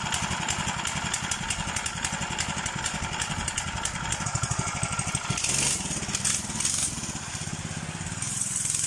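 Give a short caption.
Single-cylinder Lifan 6.5 hp engine of a Draxter off-road motorcycle running at a steady idle.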